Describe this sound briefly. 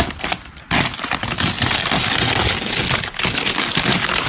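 Scattered knocks and clicks of handling.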